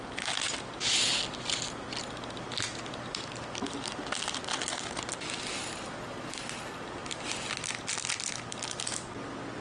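Scissors cutting open a small foil sachet, then the packet crinkling as crunchy topping bits and sprinkles are shaken out into a small ceramic dish. Irregular crinkles and light sharp clicks come and go, stopping shortly before the end.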